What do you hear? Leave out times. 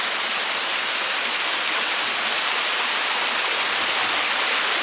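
Small waterfall splashing down over rock.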